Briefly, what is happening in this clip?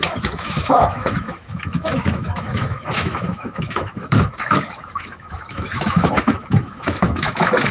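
Tibetan mastiff puppies splashing and pawing at water in a plastic paddling tub, with irregular sloshing and scrabbling throughout.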